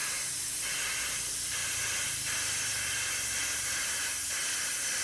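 Plasma cutter torch set to 40 amps, its arc hissing steadily and without a break as it cuts through two stacked steel sheets at once.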